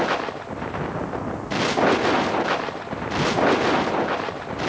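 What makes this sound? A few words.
booms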